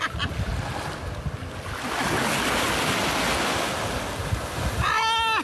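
Small surf waves breaking and washing up a sandy shoreline, with wind on the microphone; the wash swells up about halfway through. A short, high-pitched cry from a woman near the end.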